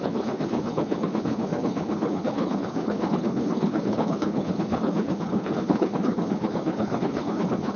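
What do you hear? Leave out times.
Steam-hauled train running at speed, heard from an open carriage window: a loud, steady mix of wheels on the rails, the locomotive's steam exhaust and rushing air.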